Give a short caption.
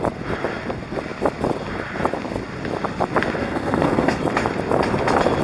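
Electric mountain bike ridden along a rough dirt forest trail: wind buffeting the microphone over tyre noise and the clatter of the bike over bumps.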